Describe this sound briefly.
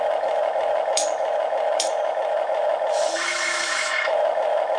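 Huina 1580 RC excavator running, its built-in sound module giving a steady, buzzy simulated diesel engine sound.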